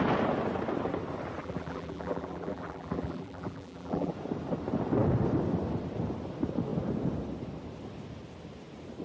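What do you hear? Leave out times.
Thunderstorm: steady rain hiss under rolling thunder.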